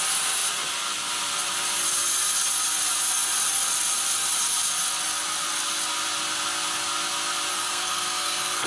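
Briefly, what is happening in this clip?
Bandsaw blade cutting lengthwise through a pine beam on a sawmill carriage: a steady, hissing noise that steps louder and quieter several times.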